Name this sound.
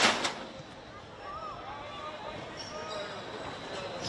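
football kick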